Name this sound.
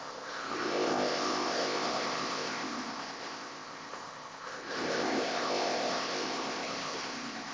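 car engine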